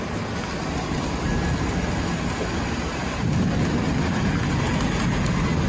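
Thunder rumbling low, swelling up about three and a half seconds in and rolling on, over a steady low background noise of the storm.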